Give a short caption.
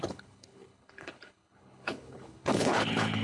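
Clicks and clunks of a Mercedes W123's door and hood being worked.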